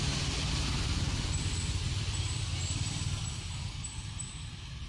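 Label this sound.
vehicle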